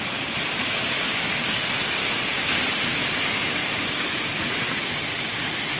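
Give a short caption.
Steady, soft rushing of wind through the forest's trees and foliage.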